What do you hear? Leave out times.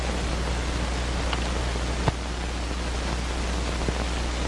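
Steady hiss and low hum of an old film soundtrack, broken by a few sharp clicks at irregular intervals.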